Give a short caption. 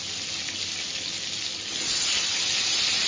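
Hot oil sizzling in a kadai as tomatoes and green chillies fry.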